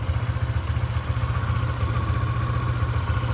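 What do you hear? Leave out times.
Yamaha NVX 155 scooter's single-cylinder engine idling steadily after a cold start, its mechanical engine noise louder than its exhaust.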